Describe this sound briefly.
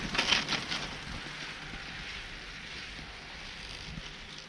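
Skis hissing and swishing through deep powder snow at a slow glide, with wind buffeting the camera microphone.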